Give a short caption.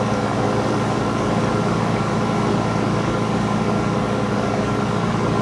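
Cessna 310's twin piston engines running at low power on the ground, a steady, unchanging hum heard inside the cabin.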